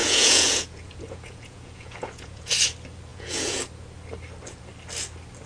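Buckwheat soba noodles being slurped up from a cold dipping broth: one long slurp at the start, then several shorter slurps.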